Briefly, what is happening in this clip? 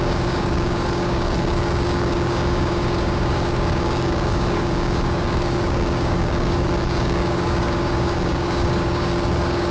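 Supercharged Ford engine of a blown flat-bottom boat running steadily underway at constant revs, a loud, even drone with no rise or fall in pitch.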